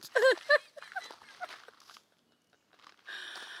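A woman's brief spoken words, then near silence and a short rustling noise lasting under a second, about three seconds in.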